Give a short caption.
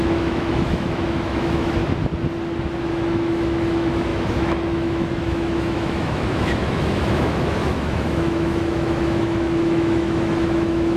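Steady machine hum carrying one constant tone, with scattered metallic clinks and knocks.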